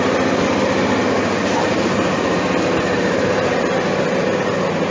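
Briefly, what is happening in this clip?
Suzuki Skywave 250 Type S scooter's single-cylinder four-stroke engine idling steadily at about 2,000 rpm.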